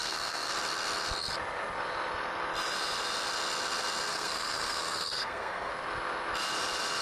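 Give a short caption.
Precision Matthews PM-1127 metal lathe running while a facing tool takes small cuts on the outside of a cast iron pallet.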